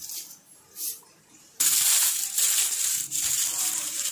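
Sheet of butter paper crinkling and crackling as hands fold it around a rolled paratha; the crackle starts suddenly about halfway through and keeps going with small pauses.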